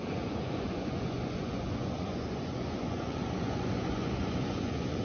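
Steady rush and rumble of ocean surf breaking on a sandy beach.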